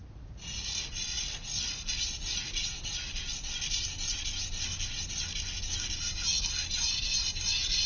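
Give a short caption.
Steel knife blade stroked rapidly back and forth on a wet Naniwa Professional 600-grit whetstone, a steady rasping scrape.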